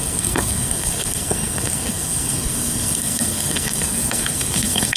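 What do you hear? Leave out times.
Wood fire crackling under a wok of fish simmering in turmeric sauce: scattered sharp crackles and clicks over a faint hiss.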